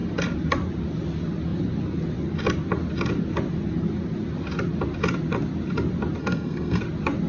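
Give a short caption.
Scissors snipping through black fabric.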